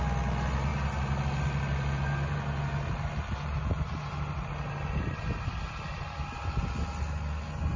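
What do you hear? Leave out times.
New Holland 8340 six-cylinder turbocharged diesel tractor engine running steadily while the tractor pushes soil with its front blade, a fainter high whine over the low engine note.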